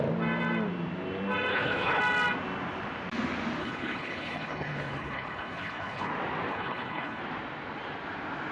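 Road traffic with a car horn honking twice near the start, a short toot and then a longer one of about a second, over a steady wash of passing vehicles. A low engine note dies away in the first second.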